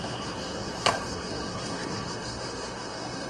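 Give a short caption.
Cicadas buzzing in a steady, finely pulsing drone.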